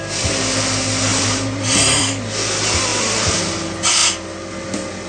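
A person blowing on a hot forkful of chicken and noodles to cool it: three short breathy puffs about two seconds apart, the last the loudest.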